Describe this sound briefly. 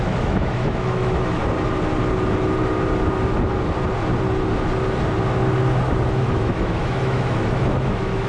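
Motorboat engine running steadily under way, a low even drone with wash and wind noise.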